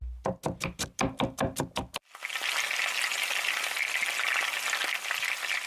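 A knife chopping on a cutting board, about ten quick strokes at roughly five a second, then food sizzling in a hot frying pan. The sizzle starts about two seconds in and fades near the end.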